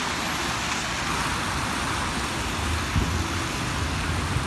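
Traffic on a rain-soaked street: a steady hiss of tyres on wet pavement, with a deeper vehicle rumble coming up about three seconds in.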